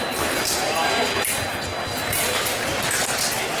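Fencing bout in a large gym hall: a few sharp clicks of blade or foot contact, the loudest about one and a half seconds in, over a murmur of spectators' voices.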